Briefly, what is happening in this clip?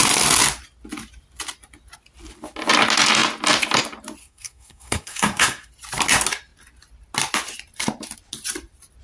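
A deck of tarot cards being shuffled by hand.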